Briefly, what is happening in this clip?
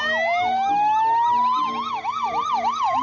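Ambulance sirens sounding together.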